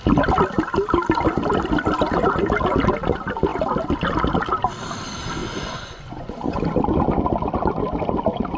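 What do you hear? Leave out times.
Scuba diver breathing through a regulator, heard underwater.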